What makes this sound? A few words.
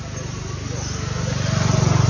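vehicle engine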